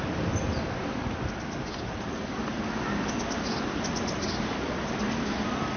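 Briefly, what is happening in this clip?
Small birds chirping.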